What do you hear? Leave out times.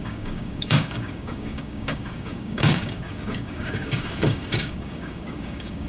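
Sprue cutters snipping parts off a plastic model-kit sprue.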